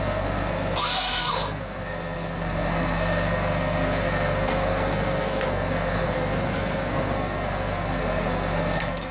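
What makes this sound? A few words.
harvester head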